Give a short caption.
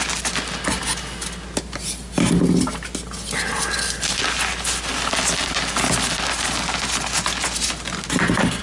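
Blocks and lumps of gym chalk being squeezed and crumbled by hand in a bowl of loose chalk powder: a continuous soft crunching and crackling, with three sharper, louder crunches standing out.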